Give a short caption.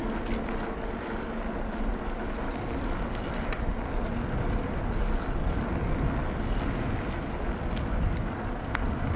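Wind buffeting the microphone while an Atlas Bravo bicycle is ridden at speed on a paved road, over steady tyre noise, with scattered small clicks and rattles from the bike.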